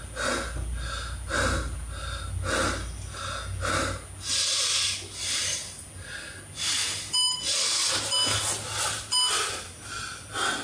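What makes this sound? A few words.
breathing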